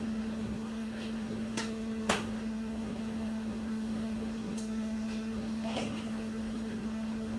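Steady low electrical hum of room background noise, with a few short plastic clicks as a Bug-A-Salt salt gun is handled, the loudest about two seconds in.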